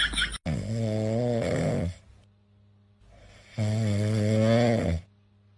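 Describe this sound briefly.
A sleeping dog snoring loudly.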